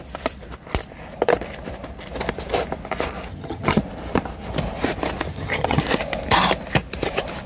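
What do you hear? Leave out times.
Cardboard box and plastic packaging of a hair clipper kit being opened and handled: irregular crinkling and tearing with sharp snaps and clicks.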